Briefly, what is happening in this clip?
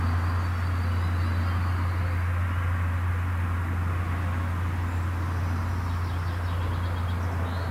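Steady low drone of a car driving, heard from inside the cabin.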